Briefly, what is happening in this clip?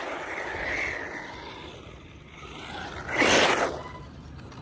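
A 1/10 brushless RC sand buggy tearing across loose gravel, its tyres scraping and spraying stones.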